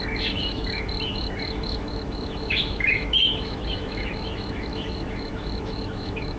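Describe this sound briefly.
Outdoor nature ambience: birds chirping and an insect trilling, first as a fast pulsing tone and later as a steady high drone.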